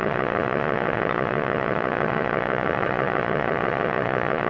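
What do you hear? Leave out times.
Case tractor engine idling steadily.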